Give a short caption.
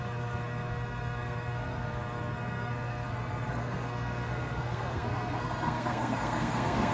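Light-rail car standing at the platform with its electrical equipment running: a steady hum under a stack of steady whining tones.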